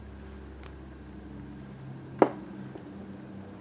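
A single sharp click about halfway through, a small hard makeup container or lid knocking on the tabletop, with a fainter tick shortly before, over a faint steady hum.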